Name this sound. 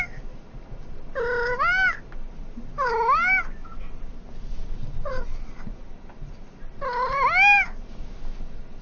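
cat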